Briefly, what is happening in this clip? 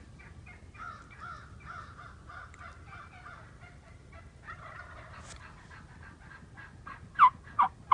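Turkey yelping.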